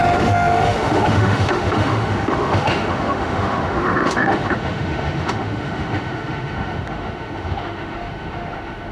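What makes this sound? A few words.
level crossing and train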